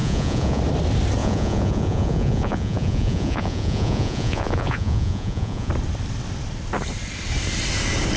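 Wind buffeting the microphone of an action camera on a moving motorcycle, with the bike's engine and road noise underneath, and a few short knocks. A brighter hiss comes in about six and a half seconds in.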